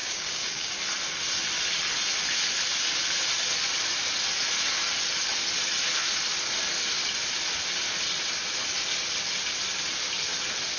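Stuffed brinjals sizzling as they fry in hot oil in a pan, stirred with a slotted spatula. The sizzle is steady and grows a little louder near the end.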